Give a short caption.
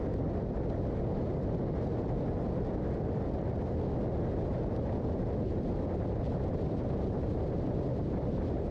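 Motorcycle cruising steadily at highway speed: a loud, unbroken rush of wind on the microphone, mixed with engine and road noise.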